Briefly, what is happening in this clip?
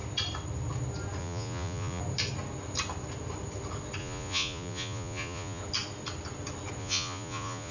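Eating sounds: chewing with small, irregular mouth clicks and smacks, and now and then chopsticks and a spoon tapping a rice bowl and dishes. A steady low hum runs underneath.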